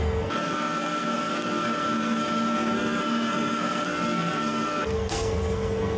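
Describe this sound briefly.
Induction cooktop humming steadily with a faint whine while broth simmers in the pan.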